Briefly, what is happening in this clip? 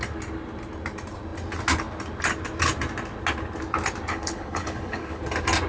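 Irregular small clicks, taps and rustles of hands joining electrical wires and handling a small plastic light fixture at an overhead electrical box, with a few sharper clicks among them.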